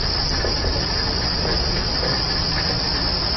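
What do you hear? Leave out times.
Steady high-pitched whine over a faint low rumble.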